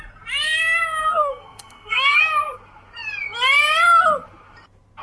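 A cat meowing four times: a short meow, then three longer ones that rise and fall in pitch.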